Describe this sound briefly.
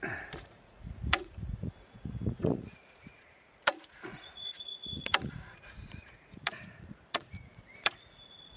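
Repeated chopping of a wooden tree trunk with a long-bladed knife.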